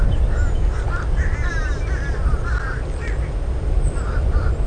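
Birds calling over and over in a run of short, harsh calls, with wind rumbling on the microphone underneath.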